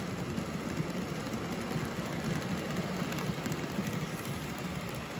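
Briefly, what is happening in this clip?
N-scale model freight train running past on table-top track.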